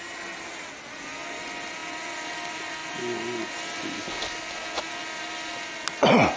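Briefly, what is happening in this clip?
Quadcopter camera drone flying overhead, its propellers giving a steady whine of several tones.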